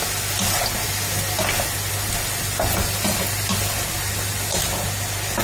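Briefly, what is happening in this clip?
Diced bell peppers and vegetables sizzling in a frying pan while a wooden spoon stirs them, knocking and scraping against the pan at irregular moments.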